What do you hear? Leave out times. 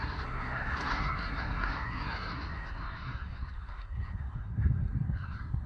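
Large mixed flocks of snow geese and greater white-fronted geese calling in flight overhead.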